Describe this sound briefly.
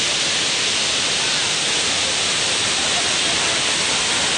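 Water released through the open crest gates of the Hemavathi dam's full reservoir, rushing down the spillway in a loud, steady roar of white water.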